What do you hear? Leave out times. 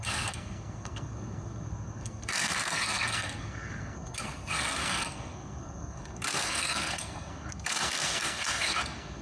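Cordless impact driver working loose bolts on a cast-iron machine, in repeated short rattling bursts.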